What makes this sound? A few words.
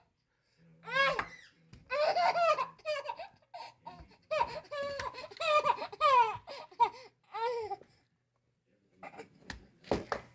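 laughter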